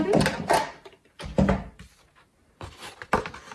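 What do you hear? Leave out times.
Lever paper cutter slicing through a sheet of patterned craft paper.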